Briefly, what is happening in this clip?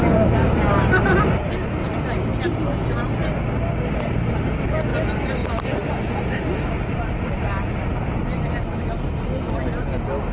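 Inside a passenger carriage of the Bernina Express train: a steady low rumble of the train running along the track, with indistinct chatter of other passengers.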